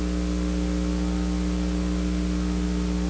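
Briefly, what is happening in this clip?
Steady electrical mains hum: a low tone with a stack of overtones and a faint hiss, unchanging throughout, with no programme sound over it.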